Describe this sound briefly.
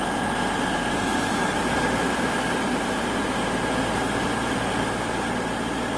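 CrossCountry diesel passenger train standing at a platform, its engines idling with a steady hum and a constant high whine.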